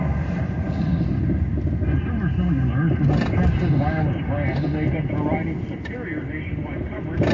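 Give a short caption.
Talk from a car radio heard inside a moving car's cabin over steady road and engine noise.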